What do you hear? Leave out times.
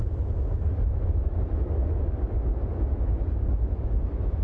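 Wind buffeting the microphone: a loud, steady low rumble with no breaks.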